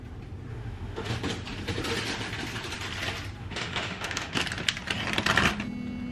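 Plastic food packets crinkling and rustling as they are handled, a run of quick irregular crackles.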